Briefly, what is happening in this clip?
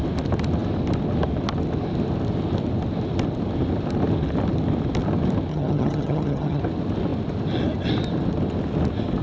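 Wind buffeting an action camera's microphone: a steady, loud, low rushing noise while the camera moves along.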